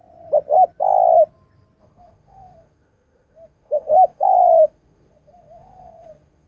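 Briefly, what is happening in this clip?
Spotted dove cooing.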